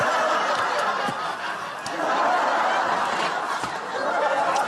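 A sitcom audience laughing loudly and at length, many voices together, easing slightly about two seconds in and then swelling again.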